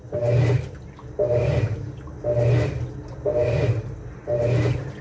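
Top-loading washing machine's central agitator twisting back and forth during the wash cycle, about one stroke a second. Each stroke brings a low motor whir and water sloshing through the load of clothes.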